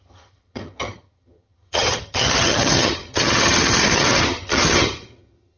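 Cordless drill driving the lawn mower's blade bolt into the engine's output shaft, run in four bursts of one to a little over one second each, after a few light clicks of the blade being handled.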